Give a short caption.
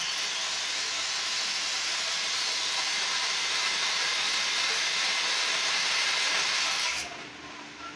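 Valve seat cutter being turned on a valve seat in a motorcycle cylinder head: a steady hissing scrape of the cutter shaving metal from the seat.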